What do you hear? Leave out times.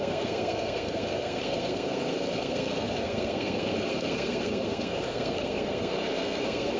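KTM enduro dirt bike engine running at low revs on a downhill trail, heard from the rider's helmet.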